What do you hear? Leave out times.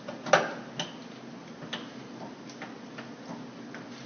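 Clicks and knocks of a Tuttnauer 2340A autoclave's door T-handle being spun and screwed tight to seal the door.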